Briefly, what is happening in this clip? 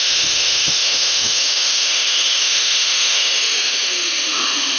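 Handheld angle grinder grinding metal: a steady motor whine over the hiss of the disc on the metal.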